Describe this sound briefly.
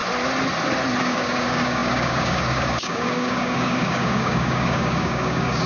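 New Holland CX5.90 Hillside combine harvester running under load while cutting and threshing wheat: a steady engine drone inside a dense mechanical noise.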